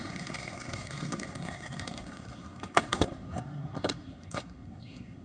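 Skateboard wheels rolling over rough, gravelly asphalt, then four sharp clacks of the board a little after halfway as it is kicked up and grabbed.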